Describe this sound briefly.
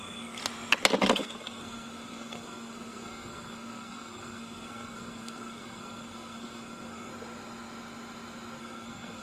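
Steady electrical hum on a repair bench.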